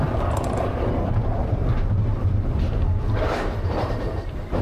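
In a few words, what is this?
roller coaster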